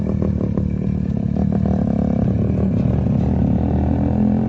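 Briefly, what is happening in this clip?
Kawasaki GTO 110 two-stroke single-cylinder motorcycle engine running under way.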